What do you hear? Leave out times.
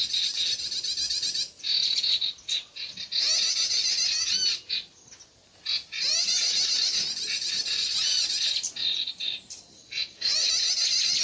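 Recorded sogon bird calls played on a loop from an MP3 player as a trapping lure.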